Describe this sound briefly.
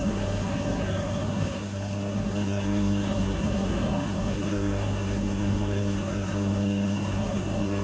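Yamaha outboard motor running steadily at speed, a loud, even drone over the rush of the churning wake.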